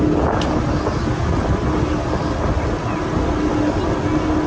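Small motorboat's engine running steadily under way, with water rushing along the hull. A brief sharp higher sound cuts in about half a second in.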